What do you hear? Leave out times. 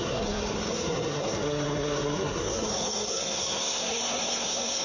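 Turbocharged diesel engine of a Limited Pro Stock pulling tractor running at full throttle under load, with a high turbo whistle over the engine note.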